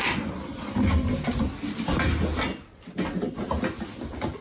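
Cardboard box rustling and scraping as a red painted metal tipper-trailer frame is lifted out of it, with a few knocks and bumps: a few sharp rustles or knocks at the start, about a second in, and just after two seconds, with quieter handling noise in between.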